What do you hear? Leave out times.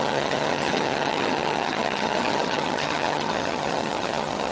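Street traffic on a wet road: car tyres hissing through water on cobbles and tram rails.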